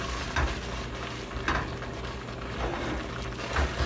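Wooden spoon stirring and scraping a thick coconut and sweet potato dulce around an aluminium caldero, in irregular strokes about once a second. The mixture has absorbed all its milk and is nearly dry, so it is being stirred constantly to keep it off the bottom of the pot.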